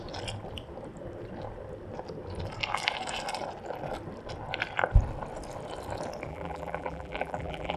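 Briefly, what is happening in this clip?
Shredded chicken cooking wet in a pot.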